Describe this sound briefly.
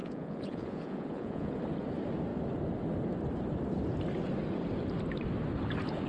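Steady wind noise on the microphone.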